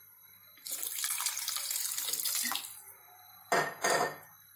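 A stream of water running for about two seconds, starting about a second in, as water is added for the potato curry. Near the end come two sharp knocks, the loudest sounds.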